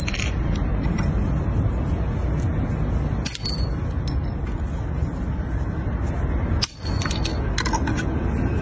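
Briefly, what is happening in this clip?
Combination pliers cutting through steel drill bits and nails. The cuts give several sharp metallic snaps and clicks, some with a brief high ring as a piece breaks off, over a steady low background noise.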